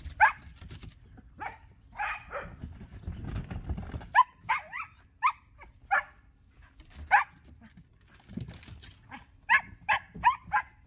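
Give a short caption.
Shetland sheepdogs barking during chase play.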